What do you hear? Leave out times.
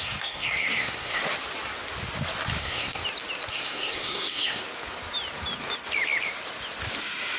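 Bush ambience: many short, upward-gliding bird chirps over a faint steady insect hum, with sharp clicks scattered through.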